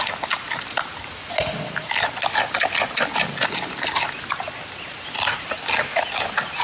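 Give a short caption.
Giant panda crunching on raw carrot, a run of crisp, irregular crunches as it bites and chews.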